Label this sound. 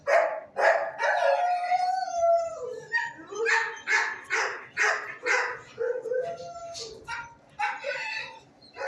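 dog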